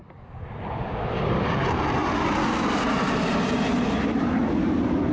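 Airplane passing low overhead: its engine noise swells up about half a second in and stays loud, with the slow sweeping rise and fall in tone of an aircraft going by.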